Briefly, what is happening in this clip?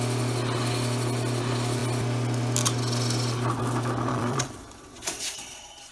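Drill press motor running steadily with a Forstner bit boring out holes in an acrylic sheet.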